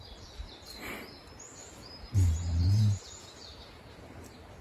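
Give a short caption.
Small birds chirping repeatedly in quiet outdoor ambience.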